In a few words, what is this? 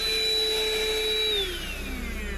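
vacuum cleaner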